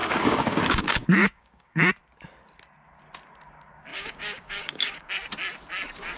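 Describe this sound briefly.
Ducks quacking.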